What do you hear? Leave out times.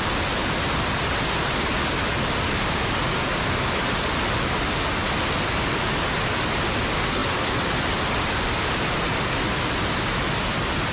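Water of Ryuzu Falls cascading down its rock bed: a loud, steady rush with no let-up.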